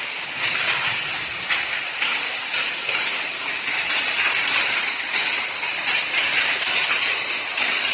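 Heavy rain pouring down: a steady hiss of rainfall with a dense crackle of individual drops striking nearby surfaces.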